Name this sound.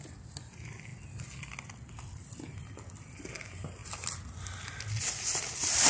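footsteps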